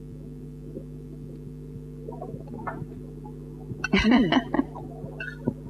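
A steady low electrical hum, with a brief wordless vocal sound a little past halfway through, like a laugh or an appreciative murmur, and a few faint small clicks after it.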